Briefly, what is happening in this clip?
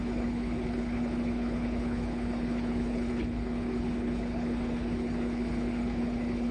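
Mercedes W203 C220 CDI's electric radiator cooling fan (M4/7) running flat out with a loud, steady rush and hum.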